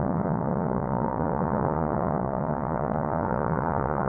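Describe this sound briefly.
Airbus A380's four jet engines running with a steady roar on low final approach, with a faint steady whine in it.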